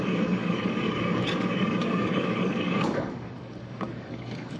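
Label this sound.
faucet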